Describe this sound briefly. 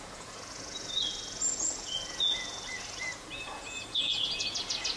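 Several birds calling.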